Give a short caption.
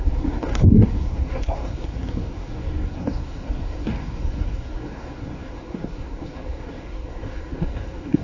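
Pony's hooves thudding irregularly on a sand arena as it moves around on the lunge.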